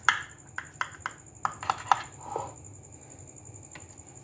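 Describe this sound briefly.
A knife clicking and scraping against a glass baking dish while slicing a frozen mango-cream dessert.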